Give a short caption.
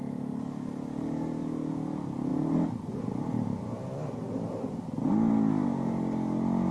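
Enduro dirt bike engines revving hard under load on a steep, rocky climb, the pitch rising and falling over and over as the throttle is worked.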